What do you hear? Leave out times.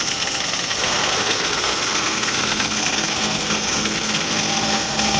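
High-frequency welded pipe mill running: a steady, loud mechanical noise with a hiss and a few constant tones.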